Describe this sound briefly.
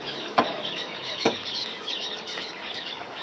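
Small birds chirping steadily.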